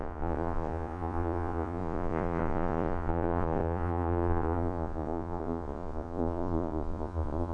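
Rolling thunder rumbling for several seconds, swelling to its loudest about three and a half to four and a half seconds in and easing, with rain falling. A fresh swell of rumble starts just at the end.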